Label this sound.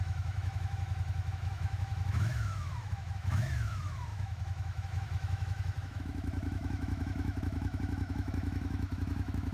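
motorcycle exhaust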